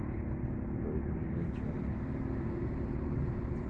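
Steady outdoor rumble of city traffic and wind, with a low hum underneath and no single event standing out.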